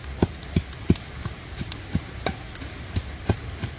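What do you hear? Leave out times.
A blade chopping on wood.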